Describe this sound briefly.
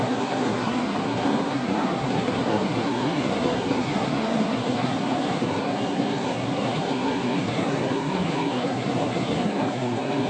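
Vintage air-cooled VW bus driving at road speed: a loud, steady mix of engine, tyre and wind noise that holds even with no change.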